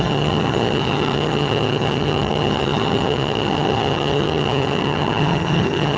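South Western Railway Class 444 Desiro electric multiple unit pulling out of the platform, running with a steady high-pitched squealing tone over the rumble of the train. A low knock comes near the end.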